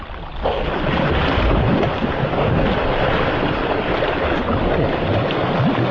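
Steady rush and splash of sea water around a sea kayak, swelling about half a second in, as dolphins surface and leap right beside the bow.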